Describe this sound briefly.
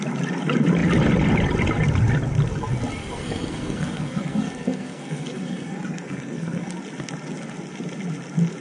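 Scuba diver breathing through a regulator underwater.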